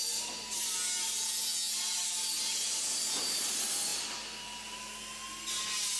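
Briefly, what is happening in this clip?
Workshop tool noise: a loud rasping hiss that runs in several long stretches with brief breaks, over a wavering whine.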